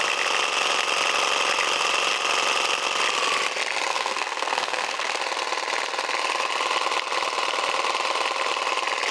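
Cordless reciprocating saw running steadily with a MixKwik paint-mixer attachment, rapidly shaking a strapped-on spray can of primer. The motor's note shifts slightly about three and a half seconds in.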